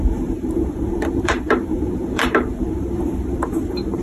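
A handful of faint, sharp clicks from a Philips airfryer's control panel as its buttons are pressed and its rotary dial is turned, the loudest about one and a half and two and a half seconds in.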